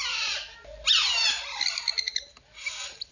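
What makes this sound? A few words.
parrot chick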